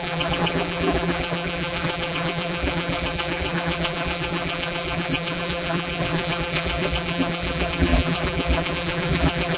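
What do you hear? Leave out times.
Small outrigger fishing boat's engine running steadily.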